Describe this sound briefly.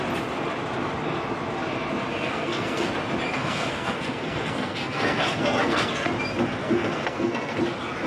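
Slow-moving loaded grain train of covered hopper cars and a BNSF C44-9W locomotive rolling past, steel wheels clicking over rail joints with a steady rumble. A few sharp clanks and brief wheel squeals come through.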